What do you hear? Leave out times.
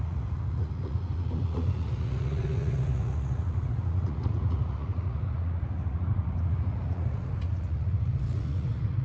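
Steady low rumble.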